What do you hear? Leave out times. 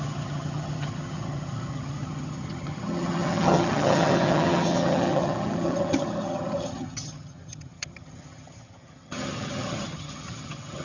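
Off-road 4x4's engine running under load as it crawls over rough ground.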